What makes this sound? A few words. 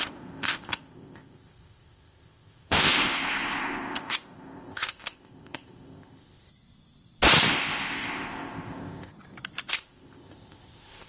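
rifle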